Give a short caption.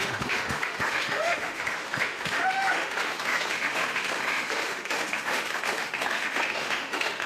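Audience applauding with dense, even clapping.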